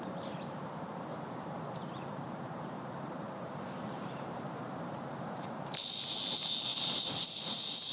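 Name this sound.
cicada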